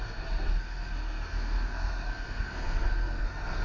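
Motorcycle engine running at low speed in traffic, under a strong, uneven low rumble of wind on the rider's microphone.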